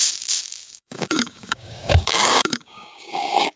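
Short handling sounds of a smoothie being made in a Nutribullet blender cup: a hiss near the start, a few light clicks, then a sharp thump about two seconds in followed by a brief rough noise.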